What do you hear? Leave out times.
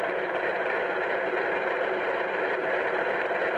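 G-scale model BR 218 diesel locomotive running along garden-railway track, giving a continuous mechanical hum.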